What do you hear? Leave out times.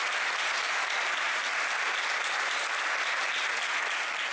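A large audience applauding steadily.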